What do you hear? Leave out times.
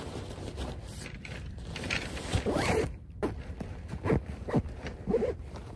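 A zipper being pulled in several short runs, with rustling and scraping of fabric, as camping gear is packed away.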